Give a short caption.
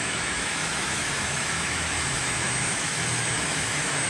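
A machine running steadily.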